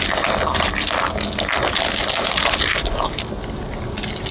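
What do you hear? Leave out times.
Wire whisk beating cocoa powder, flour, eggs and milk into chocolate crepe batter in a glass measuring jug: rapid scraping and clicking of the wires against the glass.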